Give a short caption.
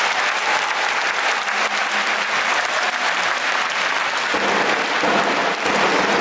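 Football stadium crowd applauding, a dense steady clatter of clapping.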